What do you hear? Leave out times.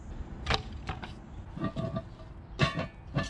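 Several sharp wooden knocks and clatters of split kindling being dropped onto a pile.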